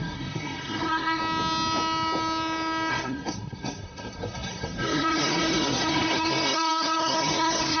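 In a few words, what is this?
train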